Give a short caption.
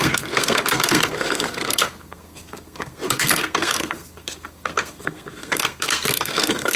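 Hand-cranked plastic Lovely Lamb toy sewing machine clattering as it stitches through fabric. It comes in several runs of rapid clicking.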